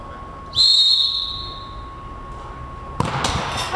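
A referee's whistle blows one blast about half a second in. A little over two and a half seconds in, the ball is struck hard with a sharp thud, and a second whistle blast follows near the end as a goal is given.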